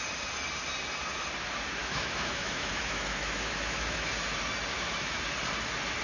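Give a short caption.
Sawmill band saws cutting logs and slabs of wood, a loud, steady sawing noise with machinery running underneath, changing character several times.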